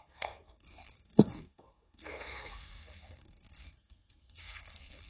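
Spinning reel drag (Shimano Stradic CI4 4000) giving line in three bursts of high-pitched buzzing as a big giant trevally takes line against it. A single knock comes about one and a half seconds in.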